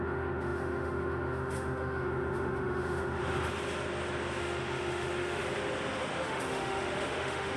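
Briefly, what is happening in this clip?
Diesel multiple unit's engine running with a steady drone as the train rolls along.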